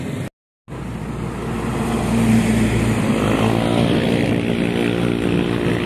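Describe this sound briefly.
Road traffic on a bend: motorcycles and cars passing one after another.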